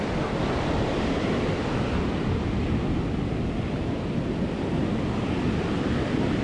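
Ocean surf breaking on a sand beach, mixed with wind buffeting the microphone: a steady, unbroken rush of noise.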